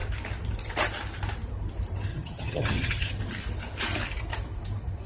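Soft paper rustles and handling noises as hands work over a paper stencil: a few short scratchy rustles, the clearest about a second and a half and two and a half seconds in, over a low steady hum.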